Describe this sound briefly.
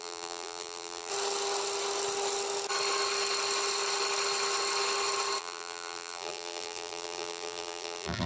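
Metal lathe running while turning down a stainless steel rod.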